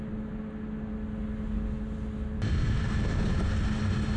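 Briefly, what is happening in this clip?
Hydronic diesel heater starting up: its combustion air fan runs over a steady hum and rush.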